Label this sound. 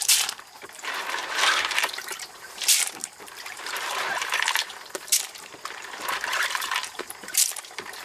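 water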